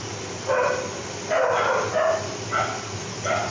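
A dog barking in short calls, about six of them starting about half a second in.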